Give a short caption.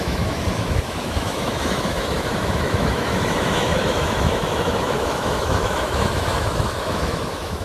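Ocean surf washing onto a sandy beach, mixed with wind buffeting the microphone in gusts.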